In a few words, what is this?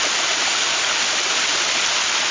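waterfall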